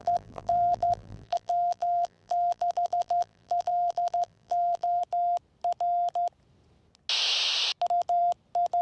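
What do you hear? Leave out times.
Ham radio Morse code (CW): a single clean tone near 700 Hz keyed on and off in dots and dashes.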